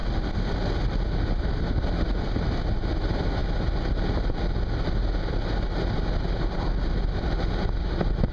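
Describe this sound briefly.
Wind rush and the running engine of a Suzuki V-Strom 650 motorcycle, heard from on board while riding at a steady road speed.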